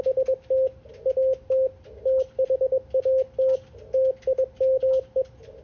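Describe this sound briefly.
Morse code (CW) from an Icom IC-746PRO transceiver: a single steady tone of about 550 Hz keyed on and off in short and long elements, dits and dahs, with short gaps between words and faint clicks above it.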